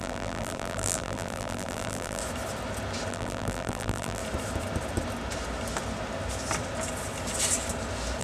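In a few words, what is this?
eraser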